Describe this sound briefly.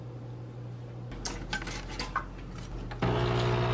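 A few light clinks of kitchenware.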